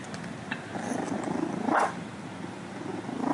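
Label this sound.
puppy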